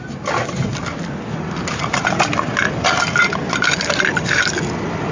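Irregular knocks and clatter of a small snack can being taken out of a claw machine's prize chute and handled, over steady background noise.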